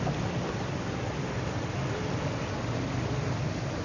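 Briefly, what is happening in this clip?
Water pouring over a small weir into a channel: a steady, even rush. There is one brief click late on.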